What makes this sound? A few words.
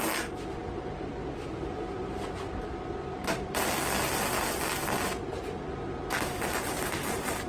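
welder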